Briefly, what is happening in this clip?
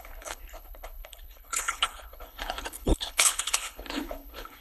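A young macaque biting and chewing crisp dried fruit and vegetable chips, with irregular sharp crunches.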